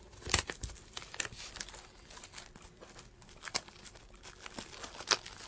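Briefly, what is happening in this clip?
Box and foil packs of Panini Unparalleled football trading cards being opened by hand: wrappers crinkling and tearing in several spells, with sharp clicks and taps of handling in between.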